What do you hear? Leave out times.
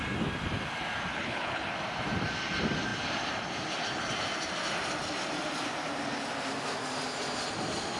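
Airbus A320-214's twin CFM56-5B turbofan engines as the airliner passes low on final approach and flares to land.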